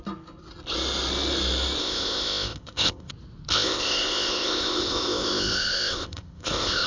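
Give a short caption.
Milwaukee cordless drill boring into the hub of a seized condenser fan blade, to break the blade free of the motor shaft. It runs in several bursts with brief pauses, its whine wavering in pitch.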